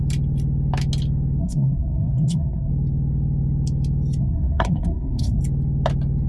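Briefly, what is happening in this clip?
Eggshell being peeled off a hard-cooked egg by hand: scattered small cracks and crinkling clicks over a steady low drone.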